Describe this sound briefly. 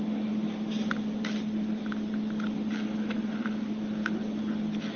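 A steady low hum runs throughout, with faint scattered ticks and rustles of hands winding thread around a USB cable.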